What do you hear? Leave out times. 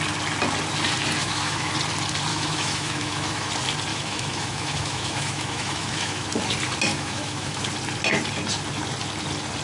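Chicken and potato curry frying and sizzling in a pan while it is stirred, with a few sharp clinks of the spoon against the pan.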